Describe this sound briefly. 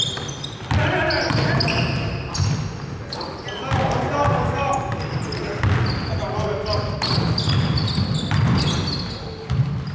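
Basketball game in a gymnasium: the ball bouncing on the wooden court in repeated sharp thuds, with players' indistinct voices calling out, echoing in the large hall.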